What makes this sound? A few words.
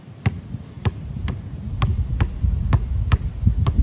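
basketball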